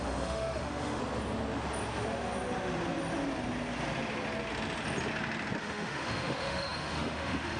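City street traffic: vehicles passing and running along the road, a steady mix of engine and tyre noise.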